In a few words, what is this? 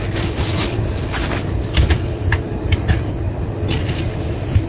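paper towel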